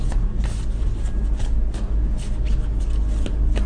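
A deck of tarot cards being shuffled by hand: a run of irregular soft card flicks and rustles.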